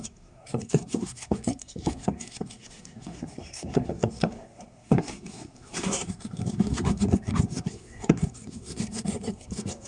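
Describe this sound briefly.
Caked dried mud and rust being scraped and rubbed off a dug-up revolver with a flat metal scraper and sandpaper. Short, irregular rasping strokes with frequent sharp scratches and clicks.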